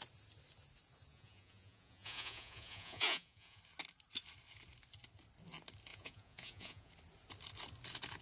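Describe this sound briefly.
Plastic stretch wrap being pulled off its roll and wound tight round a frame.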